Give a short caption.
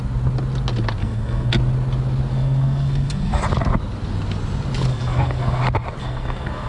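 A car engine idling with a steady low hum. Over it come scattered clicks, knocks and shuffling as a person moves about and climbs out of the car.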